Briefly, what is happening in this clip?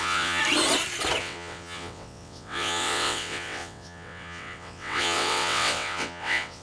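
Traxxas Rustler XL-5 RC truck's brushed electric motor whining in repeated bursts of throttle, the pitch rising and falling with each burst.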